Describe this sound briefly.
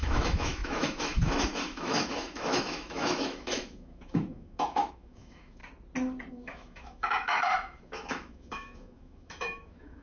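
A knife scraping out the inside of a tomato for stuffing.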